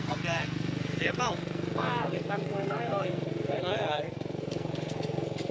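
Small motorbike engine running steadily under way, a constant low drone, with men's voices talking over it.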